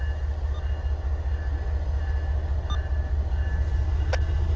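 Canadian Pacific freight train's diesel locomotive approaching slowly, a steady low engine rumble that grows gradually louder, with a short click about four seconds in.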